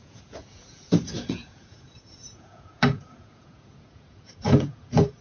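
Light knocks and clicks of aluminium crossbow parts being handled and fitted onto the riser's pins on a wooden workbench. There is a cluster about half a second in, a single sharp knock about two and a half seconds in, and two more knocks near the end.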